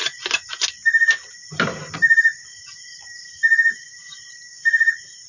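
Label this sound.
chirp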